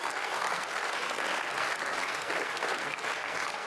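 Theatre audience applauding, a steady dense clapping throughout.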